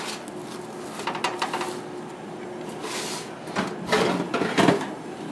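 Plastic spatula scraping and clattering on a metal baking sheet as a baked stromboli is turned over inside an oven, then the oven rack sliding back in with a metallic rattle, the loudest moment, about three and a half to four and a half seconds in. A faint steady hum sits underneath.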